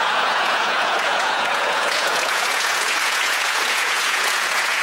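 Studio audience applauding after a punchline, a dense steady clapping.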